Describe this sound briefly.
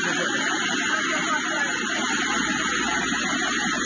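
Steady, loud roar of a muddy flash-flood torrent rushing past.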